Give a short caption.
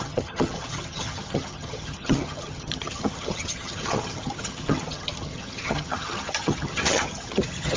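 Water lapping against a bass boat's hull and wind on the microphone, with scattered sharp clicks and knocks from the deck and fishing gear.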